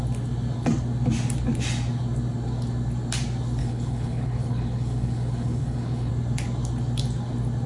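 A black plastic ladle scooping meat sauce out of a stainless steel pot and pouring it over spaghetti in a glass casserole dish: a few light clinks and knocks of the ladle against the pot and wet plops of sauce, over a steady low hum.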